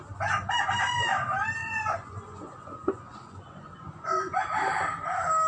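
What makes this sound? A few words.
rooster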